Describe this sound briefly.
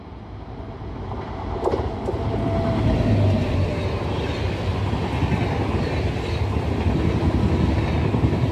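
Jan Shatabdi Express passenger train approaching and passing at speed on the adjacent track.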